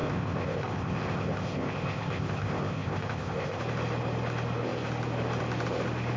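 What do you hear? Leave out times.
KiHa 120 diesel railcar's engine running steadily under way, with wheel and rail noise, heard from inside the driver's cab.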